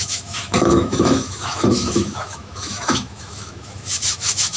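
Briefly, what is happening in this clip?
Hands rubbing oil into flour in a steel bowl: a faint, dry rubbing of palms and fingers through the flour, rubbing in the oil so it coats the flour for a firm dough. A few separate strokes come first.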